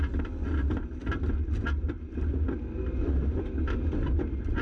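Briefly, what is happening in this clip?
Arctic Cat side-by-side UTV's engine running under way on a rough dirt trail, with frequent knocks and rattles from the cab and body over bumps.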